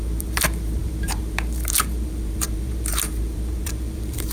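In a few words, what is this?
ice cube tray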